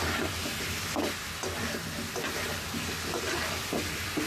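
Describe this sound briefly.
A metal spatula scraping and knocking irregularly against a metal pan as chunks of yam and eggplant are stirred and fried in spice paste, over a steady sizzle.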